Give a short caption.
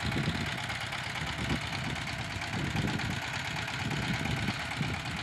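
Small stationary diesel engine running a winch that hauls on the line raising a transmission-tower gin pole.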